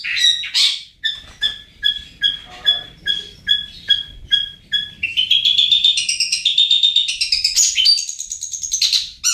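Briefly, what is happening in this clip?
Long-tailed shrike (cendet) singing.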